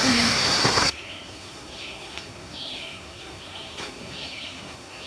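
Woodland ambience. For about the first second there is a steady hiss with a high steady whine. Then the sound drops abruptly to faint background with short bird calls repeating every half second to a second.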